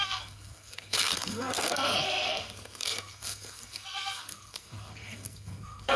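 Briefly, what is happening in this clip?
Goats bleating repeatedly, about six separate calls, with a few sharp clicks in between.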